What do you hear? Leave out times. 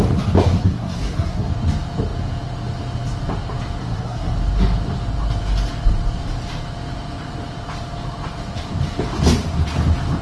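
Kittens running and playing on the floor: irregular thuds, bumps and clicks, over a steady electrical hum.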